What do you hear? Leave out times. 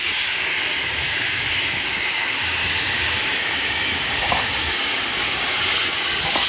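Airbus A321's twin jet engines running at low thrust as the airliner rolls along the runway.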